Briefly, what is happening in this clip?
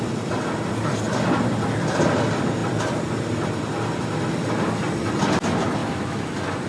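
Trommel screen running empty: its steel barrel turning on red-treaded rollers driven by an electric motor, a steady mechanical rumble with a low hum and a few light clicks and knocks.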